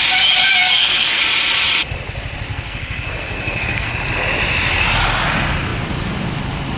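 Steady rushing hiss of a waterfall. About two seconds in, it cuts abruptly to riding sound: the motorcycle's low rumble with uneven wind buffeting on the microphone.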